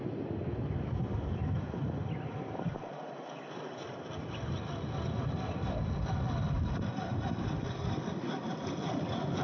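1/10-scale RC crawler driving off-road: its brushed 540 electric motor and geared drivetrain running while the tyres work over dirt and rock, with one sharp knock about seven seconds in.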